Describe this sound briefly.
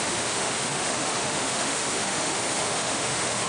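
Steady rushing hiss of water streaming past the hull of a moving glacier cruise boat.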